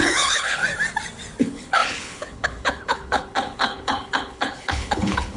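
A person laughing: a wavering high-pitched sound at first, then a run of short, evenly spaced laughing bursts, about four a second, that stops about five seconds in.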